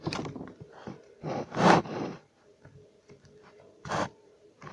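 Fingers poking and squishing a lump of homemade slime, making a few short, noisy squishing sounds, the longest and loudest about two seconds in and another about four seconds in.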